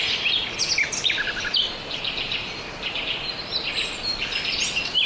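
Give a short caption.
Several birds chirping and trilling, with quick repeated notes and a few short whistles, over a steady hiss of forest ambience.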